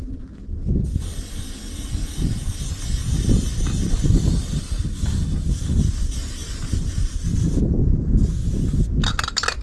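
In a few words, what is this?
spray can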